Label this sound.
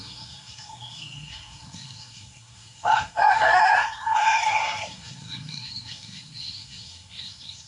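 rooster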